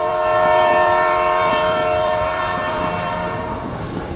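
Train horn sounding one long chord of several tones. It starts suddenly and fades out after about four seconds, with the noise of a passing train beneath and after it.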